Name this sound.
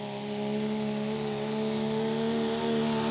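diesel truck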